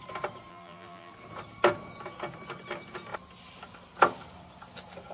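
Pliers and wiring clicking and knocking inside a furnace unit's sheet-metal cabinet as spade terminals are worked off the pressure switch. The sound is a scatter of faint clicks, with two sharper knocks a little over two seconds apart.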